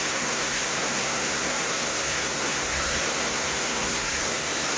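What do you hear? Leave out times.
Tall waterfall plunging into a rock pool at close range: a steady, unbroken rush of falling water.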